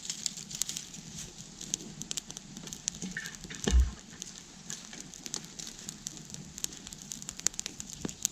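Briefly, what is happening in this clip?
Small twig kindling fire crackling as it catches, with sharp pops and snaps throughout.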